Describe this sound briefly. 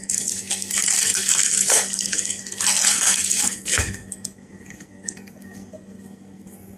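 Thin clear plastic packaging crinkling and rustling in bursts as it is handled and opened to take out a bra.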